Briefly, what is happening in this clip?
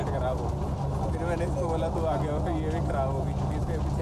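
Steady low rumble of a moving bus's engine and road noise heard inside the passenger cabin, with voices talking over it throughout.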